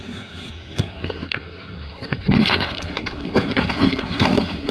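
A few sharp clicks, then a loud thump about halfway through, followed by irregular rustling. This is handling noise from the phone filming as it is moved in close.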